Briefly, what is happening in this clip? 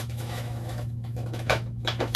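Packaging being handled and opened by hand: irregular clicks, crackles and knocks, some sharp, scattered throughout, over a steady low hum.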